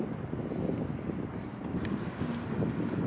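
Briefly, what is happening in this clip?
Wind buffeting the camera microphone outdoors, a steady low rumble with no separate events.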